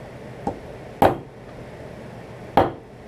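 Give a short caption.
Rock hammer striking a steel chisel set on a mineral crystal that rests on a stone slab: one light tap.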